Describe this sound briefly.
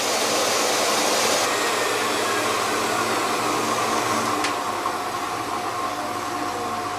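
Dumore 44 tool post grinder, with a shop vacuum drawing off the grit, grinding the lathe's spindle nose.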